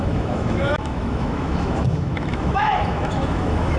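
Outdoor football match sound: a single sharp thud of a ball being kicked about two seconds in, followed by a short shout from a player, over steady background noise from the pitch.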